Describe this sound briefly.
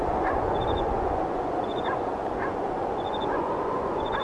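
Outdoor ambience.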